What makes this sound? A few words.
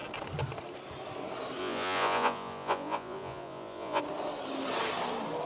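splash shield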